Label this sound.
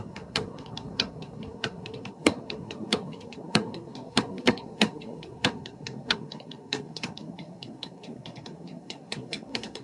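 wooden knocks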